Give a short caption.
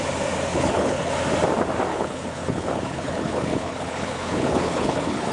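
A Deutz-Fahr 1102 combine harvester and a Leyland 255 tractor running steadily side by side while the combine harvests barley and unloads grain into the tractor's trailer.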